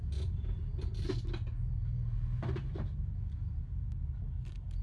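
Plastic knocks and clatter as the Braun citrus juicer's jug and reamer cone are handled and lifted off the motor base, a handful of separate knocks over a steady low hum.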